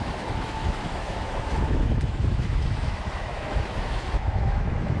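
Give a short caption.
Wind buffeting the microphone over small waves splashing against a rocky shoreline.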